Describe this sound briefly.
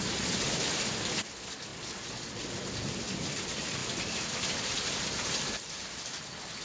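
Hail and rain falling hard: a dense, steady patter of hailstones and drops striking the ground, leaves and hard surfaces.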